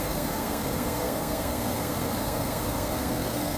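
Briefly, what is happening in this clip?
Steady drone of refrigeration compressors running on a supermarket compressor rack, with a constant low hum.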